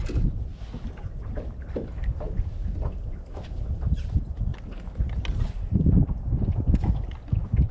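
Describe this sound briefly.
Wind gusting on the microphone on an open boat deck.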